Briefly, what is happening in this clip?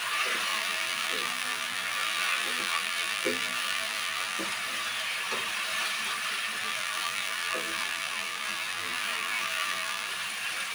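Chicken pieces and onion sizzling in oil in a nonstick pot, with a silicone spatula lightly knocking and scraping as they are stirred.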